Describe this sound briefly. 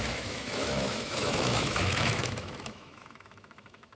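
H0-scale model AVE 103 train running on the layout, its motor and wheels rumbling on the rails.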